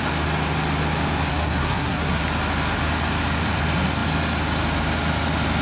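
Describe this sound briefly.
Truck-mounted concrete pump's diesel engine running steadily with a low drone while the hydraulic boom folds up for transport.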